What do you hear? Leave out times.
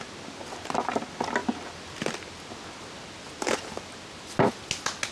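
Irregular sharp clicks and knocks as live mud crabs are put into a large blackened bowl, their shells and claws tapping against it.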